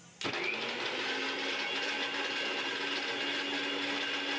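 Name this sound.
mixer grinder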